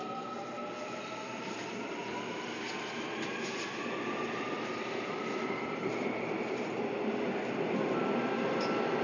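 Electric subway train's traction motors whining in several tones that rise slowly in pitch, as a train accelerates, over a steady rumble, heard inside a Seoul Line 2 car. The sound grows gradually louder.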